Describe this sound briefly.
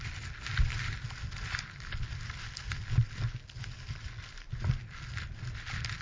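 Ice axe picks striking and crunching into frozen snow and turf: a run of irregular sharp impacts.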